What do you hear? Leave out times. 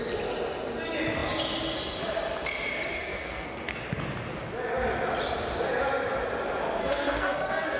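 Futsal play in a large indoor hall: the ball thudding off feet and the wooden court amid players' calls, all echoing.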